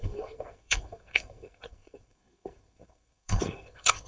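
A person chewing food close to the microphone, with several short, crisp crunches scattered through.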